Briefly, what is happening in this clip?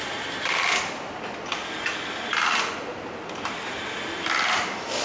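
Assembly-bench work noise.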